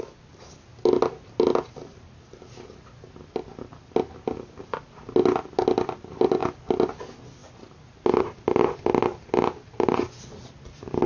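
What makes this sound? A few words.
fingernail tapping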